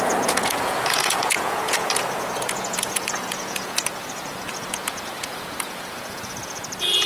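Distant Airbus H145 helicopter, a steady rumble with a faint hum that fades away as it leaves. Scattered sharp clicks and a run of quick high ticks sound over it, and a brief tone sounds near the end.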